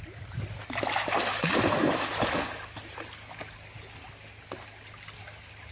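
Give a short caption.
Dog wading through a shallow stream, its legs splashing the water in several bursts with quieter stretches of trickling water between them.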